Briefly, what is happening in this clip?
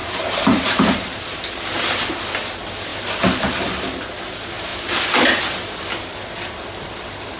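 Tomato sauce with crabs and prawns sizzling and spluttering in a wide steel pan, with a few sharp clicks and knocks.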